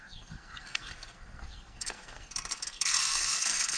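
Hand-cranked Cyclone bag seed broadcaster being worked. Faint handling and a few clicks of the mechanism come first, then from about three seconds in the crank turns with a steady whirring hiss of gears and seed being spread.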